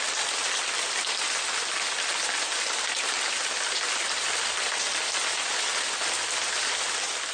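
Steady heavy rain falling, an even hiss with scattered ticks of individual drops, fading out near the end.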